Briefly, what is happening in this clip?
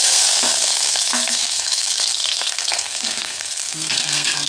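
Hot oil sizzling and spitting in an aluminium pot over a wood fire. The sizzle surges up sharply several times as food is dropped in.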